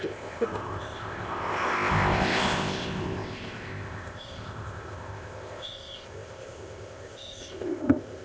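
A car passes on the road, its noise swelling to a peak about two seconds in and then fading away. A bird repeats a short downward chirp every second or so, and there are a few light knocks near the end.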